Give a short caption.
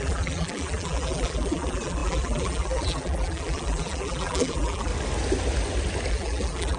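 Shallow creek water rushing steadily over a gravel bed.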